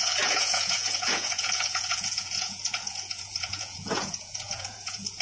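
Whole spices (bay leaves and dried red chillies) sizzling and crackling in hot oil in a kadhai, just after being tipped in. The sizzle dies down steadily as they settle.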